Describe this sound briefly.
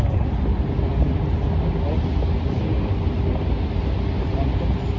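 Outdoor ambience: a steady low rumble of wind on the phone's microphone, with faint, indistinct voices in the distance.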